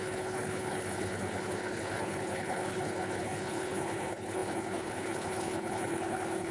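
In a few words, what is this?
crane engine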